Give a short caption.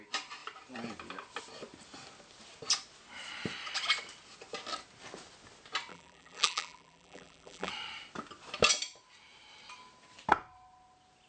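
Steel tire irons clinking, knocking and scraping against a spoked motorcycle wheel rim as the rear tire is levered off, in irregular metallic knocks, some ringing briefly.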